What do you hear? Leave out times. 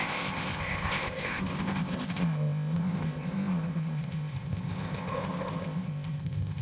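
Racing kit car's engine running hard on track, heard from on board.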